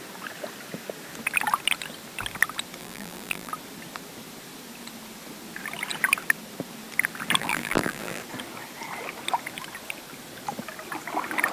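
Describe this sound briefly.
Canoe being paddled.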